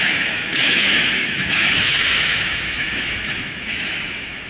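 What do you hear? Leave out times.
Padel rally.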